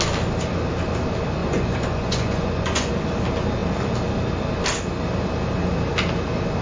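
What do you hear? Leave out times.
Small hard puzzle pieces tapping and clicking on a wooden tabletop as they are set down and moved: about a dozen irregular taps, some in quick pairs, over a steady low room hum.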